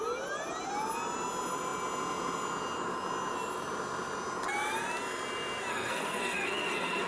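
Allett Stirling battery cylinder mower with a verticut cartridge: the motor spins up the star-shaped blade reel with a rising whine over the first second, then runs at a steady whine. About five seconds in, the pitch starts to waver and a hiss joins as the blades cut into the turf and throw thatch into the grass box.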